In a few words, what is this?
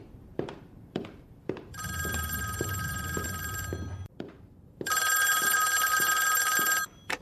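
telephone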